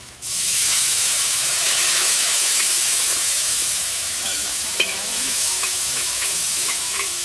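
Liquid hitting a hot steel wok over a wood fire, setting off a sudden loud sizzle about half a second in that holds steady, with a few small ticks from the ladle or spatters.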